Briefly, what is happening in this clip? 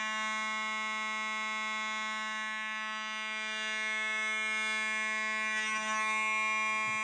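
Faraday 6120 electromechanical fire alarm horn strobe sounding a steady, unbroken horn tone. The panel is in alarm with its signals set to continuous rather than a coded or march-time pattern.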